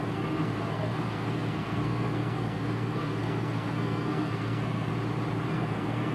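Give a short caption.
Supercharged 408 stroker Ford V8 pulling on a chassis dyno: the engine note steps in pitch several times early on.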